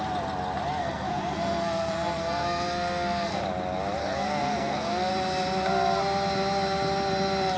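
Two-stroke chainsaw running at high revs in a cut, its pitch wavering and dipping sharply about three and a half seconds in and again near the end, over a steady low engine hum.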